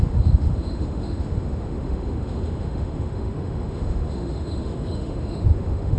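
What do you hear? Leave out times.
Outdoor woodland ambience.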